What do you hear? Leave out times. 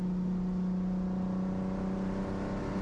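Nissan 370Z's VQ V6 breathing through a titanium Tomei cat-back exhaust with test pipes, accelerating hard at high revs.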